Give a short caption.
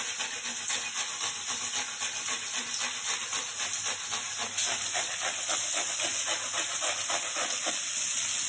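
Red chili pepper rubbed in quick, repeated strokes across a flat handheld metal grater, over a frying pan of bacon, mushrooms and peas sizzling steadily.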